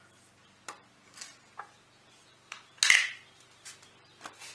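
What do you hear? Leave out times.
Irregular knocks and clicks of wooden furring-strip boards and bar clamps being handled and the clamps taken off.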